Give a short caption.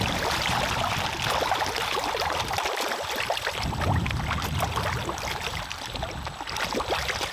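Pond fish splashing and churning at the surface as they snatch floating feed pellets.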